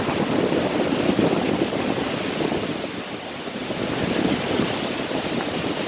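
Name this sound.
river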